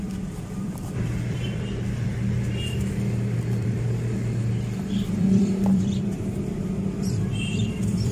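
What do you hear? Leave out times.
Hands squeezing and crumbling dry sand clumps into water in a basin: soft gritty crunching and trickling.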